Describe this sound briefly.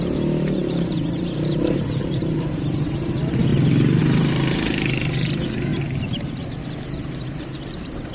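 A flock of domestic chicks peeping continuously, many short high chirps overlapping.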